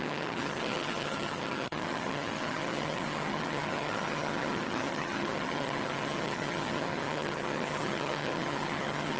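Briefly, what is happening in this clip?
Stationary steam engines running in an engine hall.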